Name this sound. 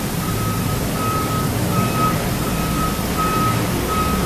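reversing alarm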